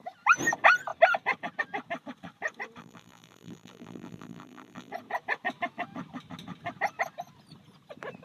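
A fast run of short, pitched animal calls, about four or five a second, starting about half a second in. They thin out for a moment midway and then pick up again until near the end.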